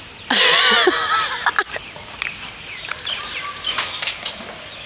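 A woman's excited high-pitched squeal, about a second long, wavering in pitch. Two sharp clicks follow, then faint bird chirps.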